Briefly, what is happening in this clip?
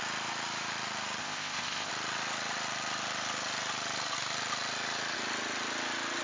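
The rototiller's 8-horsepower engine, swapped over from a snowblower, runs steadily while the tines dig into grassy ground. Its pitch sags and recovers several times as the load on the tines changes.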